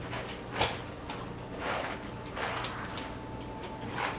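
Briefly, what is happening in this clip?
Wet mop being pushed over a tile floor in a series of short swishes.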